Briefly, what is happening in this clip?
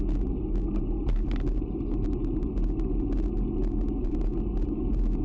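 Steady, loud wind rumble on the microphone of a camera riding along on a bicycle, with frequent small clicks throughout.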